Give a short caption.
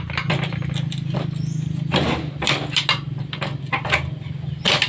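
Hand tools working on metal motorcycle brake-caliper parts, making irregular clicks, taps and clinks.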